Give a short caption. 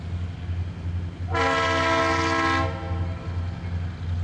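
EMD GP38-2 diesel locomotive sounding its air horn in the grade-crossing pattern, long, long, short, long, as it approaches. Under the horn the locomotive's diesel engine drones steadily and grows louder as it nears.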